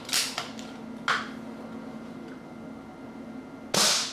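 Moderated BSA R-10 .177 air rifle being worked and shot: a few sharp clicks near the start, another click a second later, then a louder sharp crack with a short ringing tail about four seconds in.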